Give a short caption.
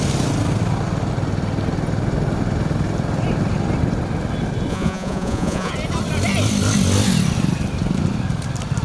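Motorcycle engines running.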